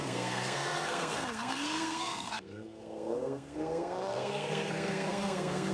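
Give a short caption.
Engine revving hard, its pitch climbing and falling again and again over a steady hiss.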